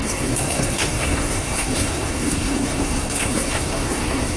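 Scattered light clicks and ticks of small screws and a hand tool being handled and worked into the metal frame under a gaming chair's seat, irregular, the sharpest about a second in.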